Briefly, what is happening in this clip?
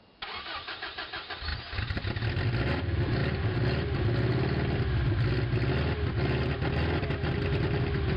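A 1991 Subaru Loyale's flat-four engine cold-started after sitting a long while.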